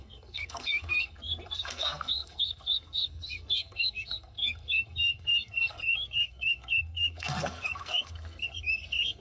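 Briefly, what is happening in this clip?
Several ducklings peeping continuously, a dense chorus of quick high peeps.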